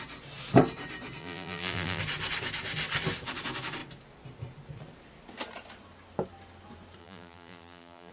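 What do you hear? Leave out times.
Sandpaper rubbed by hand along a painted bicycle fork, scratchy back-and-forth strokes in two long stretches with a few knocks, taking the old paint down.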